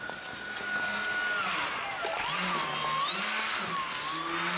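Electric motor and propeller of a small foam RC biplane whirring: a steady whine that, about one and a half seconds in, turns into revs that dip and rise again and swell three times as the throttle is worked.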